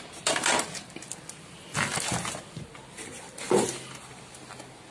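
Handling knocks and clatter among framed glass paintings: a couple of sharp knocks about half a second in, a short clatter around two seconds and one loud knock with a brief ring near four seconds.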